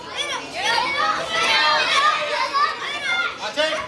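Many high-pitched children's voices shouting and calling over one another, swelling from about a second in.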